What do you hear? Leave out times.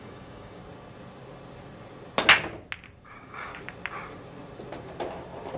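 Pool break shot in 8-ball.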